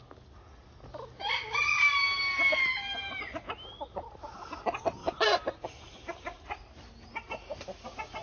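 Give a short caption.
Roosters crowing.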